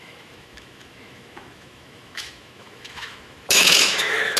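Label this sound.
gunfire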